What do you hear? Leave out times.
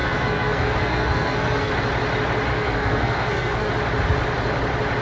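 Steady low hum with a faint constant tone from an approaching electric train, still far off.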